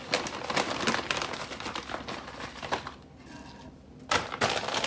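Plastic bag of shredded cheese crinkling as handfuls are pulled out of it. The crinkling pauses for about a second a little past halfway, then starts again.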